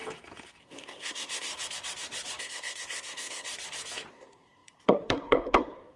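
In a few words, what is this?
sandpaper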